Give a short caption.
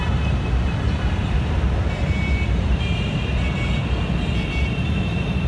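Busy street traffic of auto-rickshaws, motorbikes and cars running in a steady rumble.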